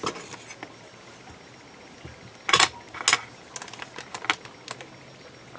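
Sharp clicks and taps of a thin metal clay blade against the brass bracelet form and the hard work surface while clay ends are trimmed: two loud clicks about halfway through, half a second apart, then several lighter ticks.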